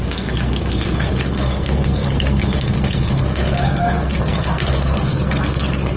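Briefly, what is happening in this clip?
Dry breadcrumbs crunching and rustling as chicken breast pieces are pressed and turned in them by hand, with a steady run of small crackles, a low hum, and a few faint bird chirps.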